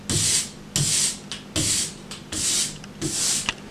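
Ink brayer rolled back and forth through printing ink on a glass inking slab: five hissing strokes, each about half a second long, roughly one every three-quarters of a second. The ink is being spread out evenly on the slab before it goes onto the block.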